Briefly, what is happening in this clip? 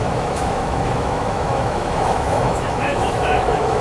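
Toronto subway train running through a tunnel, heard from inside the car.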